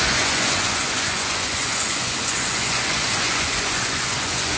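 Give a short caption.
Steady heavy rain falling on foliage.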